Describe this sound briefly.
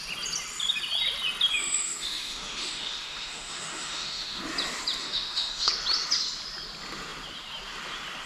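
Riverside ambience.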